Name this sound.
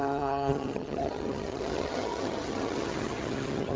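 propeller plane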